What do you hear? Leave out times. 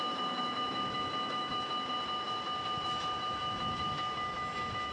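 Dutch level-crossing warning bells ringing in a fast, even, steady rhythm while the crossing is closed to road traffic.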